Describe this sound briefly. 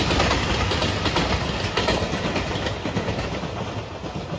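JR Shikoku 2700 series diesel limited express train passing at speed.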